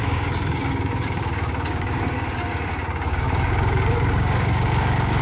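Diesel engine of a John Deere tractor running while its front loader lifts and tips a bucket of manure. It grows louder about three seconds in.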